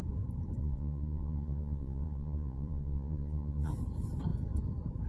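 Steady low rumble of road and engine noise inside a moving car's cabin, with a couple of faint clicks about four seconds in.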